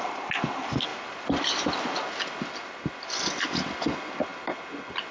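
Footsteps crunching and swishing through tall dry grass and brush: an irregular run of crackles and snaps at about walking pace, with soft rustling between them.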